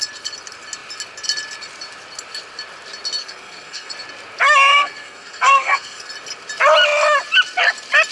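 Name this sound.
beagle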